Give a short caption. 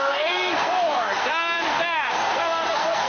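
Stadium crowd cheering in a steady roar, with shouted voices rising out of it now and then.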